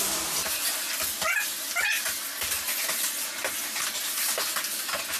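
Cat litter granules scraping and scattering under a work boot being pushed across a wooden floor, with many small clicks. Two short pitched squeals stand out about one and a half and two seconds in.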